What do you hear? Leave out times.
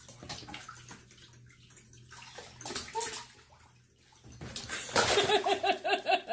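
Water running and splashing in a bathtub.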